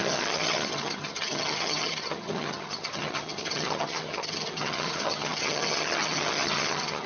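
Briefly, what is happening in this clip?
Wind buffeting the microphone and water rushing past a sailboat's hull under way, with repeated sharp clicks and clatters of deck hardware as a line is hauled in by hand.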